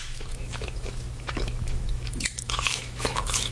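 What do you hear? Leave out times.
Close-miked eating.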